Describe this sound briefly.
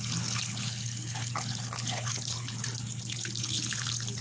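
Water sprinkling from a watering can's rose onto potting mix in a plastic tub.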